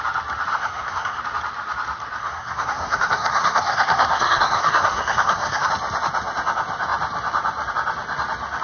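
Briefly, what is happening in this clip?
OO-scale Hornby model steam locomotive and its coaches running along the layout track, a steady mechanical running noise of wheels on rails and motor.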